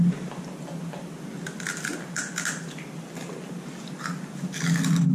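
A crunchy puffed peanut snack being chewed: a few crisp crunches about one and a half to two and a half seconds in, and more near the end.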